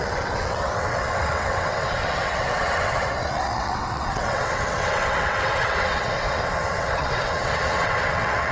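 Bernzomatic hand-held propane torch burning with a steady hiss. It is heating a seized ball-joint stud in the steering knuckle to loosen it.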